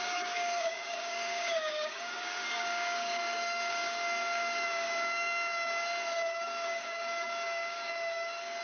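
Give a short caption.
Festool plunge router running with a steady high whine as it cuts an arc into a wooden plate to partial depth.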